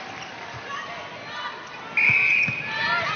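Indoor arena crowd murmur with scattered dull thuds of a netball bouncing on the court. About three-quarters of the way through, an umpire's whistle blows once, a short steady note, signalling the centre pass restart after a goal.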